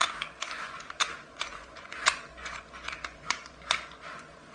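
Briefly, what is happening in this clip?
Small plastic parts of a clockwork toy car's wheel and axle assembly being worked by hand: an irregular run of little clicks and gritty scrapes, with a few sharper clicks. Sand that got inside has roughened the parts.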